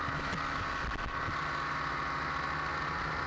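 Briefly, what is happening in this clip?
Blackhawk paramotor's backpack engine and propeller running steadily in flight.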